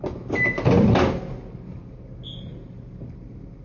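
A short clatter of several knocks and clicks in the first second and a half, the loudest two close together about a second in, then quiet room tone.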